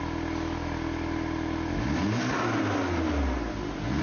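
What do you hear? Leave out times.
Exhaust of a Mercedes-Benz CLA250's 2.0-litre turbocharged four-cylinder, fitted with a valvetronic catback and catless downpipes, with the exhaust valves closed. It gives three rev blips.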